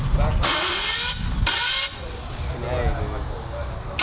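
Corvette's starter cranking the engine in two short bursts in the first two seconds without it catching, the sign of starter trouble. A low rumble runs throughout, with voices over it.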